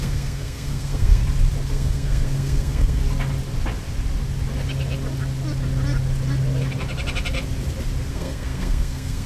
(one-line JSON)
{"title": "Berlin Wall of Sound, ducks n geese 080909", "latitude": "52.40", "longitude": "13.49", "altitude": "43", "timezone": "Europe/Berlin"}